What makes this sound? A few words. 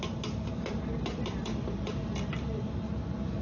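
spatula on griddle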